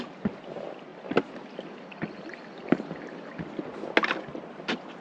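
Footsteps crunching in spring snow, an irregular step about once a second.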